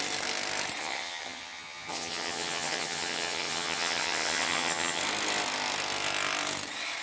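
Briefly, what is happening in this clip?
Handheld electric demolition hammer with a chisel bit hammering into a reinforced concrete floor slab. It runs in steady bursts and stops briefly several times as the trigger is released.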